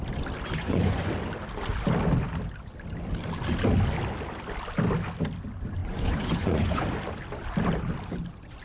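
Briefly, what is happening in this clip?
Rowing shell being sculled, water rushing along the hull.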